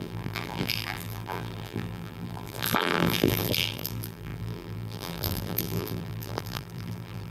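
Dogs at play: a sharp play bark about two and a half seconds in, followed a moment later by a second, shorter one, amid quieter scuffling.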